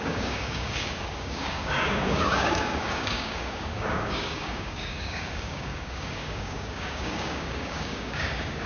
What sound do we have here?
Soundscapes > Indoors
Dipòsit de les Aigües- Universitat Pompeu Fabra Barcelona
This sound features the mix of quiet noises in the Dipòsit de les Aigües library in Barcelona.